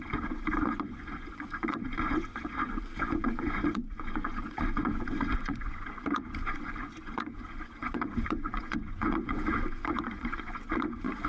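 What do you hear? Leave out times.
Small waves slapping and splashing against a plastic kayak's bow as it moves through choppy water: a steady wash of water broken by frequent sharp slaps.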